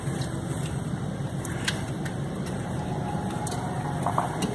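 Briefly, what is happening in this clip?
Steady low rumble of a car running at low speed, heard from inside the cabin.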